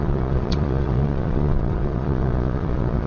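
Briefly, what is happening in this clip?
Steady noise of a car driving on an asphalt road, heard from inside the car: a low engine hum and tyre rumble.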